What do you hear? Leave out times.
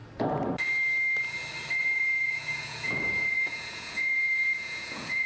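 Genie GS-1930 scissor lift's motion alarm beeping.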